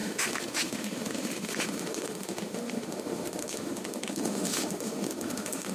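Wood fire crackling under an iron tawa while cooking oil is poured onto it in a thin stream: scattered sharp pops and crackles over a steady low hiss.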